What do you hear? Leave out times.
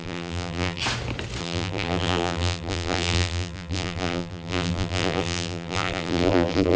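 Plastic grocery bags rustling and crinkling as they are handled and pulled open.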